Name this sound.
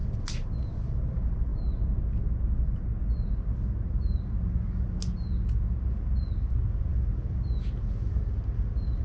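bird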